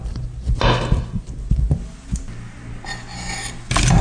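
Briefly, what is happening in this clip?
Kitchen knife slicing a peeled banana into rounds on a wooden cutting board.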